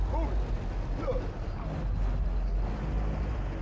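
Low, steady bass rumble from the trunk sound systems of slab cars playing in the street, with a few faint voices from the crowd.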